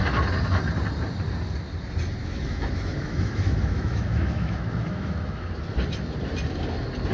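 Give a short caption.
Bombardier Flexity 2 tram approaching and passing close by, its wheels rumbling on the rails, with a few sharp clicks.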